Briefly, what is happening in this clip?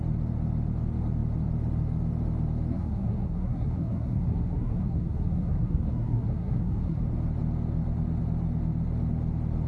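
Motorcycle engine running steadily while cruising, an even low drone that holds the same pitch throughout.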